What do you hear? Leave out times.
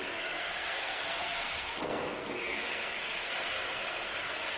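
Radio-controlled model touring cars running on the track: high-pitched motor whines that rise and fall as the cars speed up and slow down, over a steady rushing noise, with a few brief swells.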